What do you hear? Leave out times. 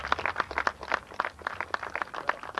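Small crowd applauding.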